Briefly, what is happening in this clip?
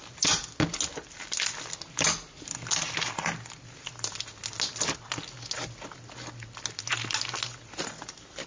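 Clear slime being mixed and squeezed by hand with cubes of melamine sponge to make jelly cube slime: sticky, squelchy handling noise broken by many irregular sharp pops and clicks.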